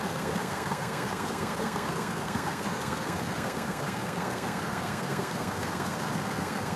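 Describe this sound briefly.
Partly frozen river running under and past its ice: a steady, even rush of flowing water that does not change.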